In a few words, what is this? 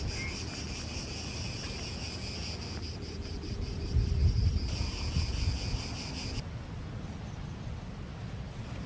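cicada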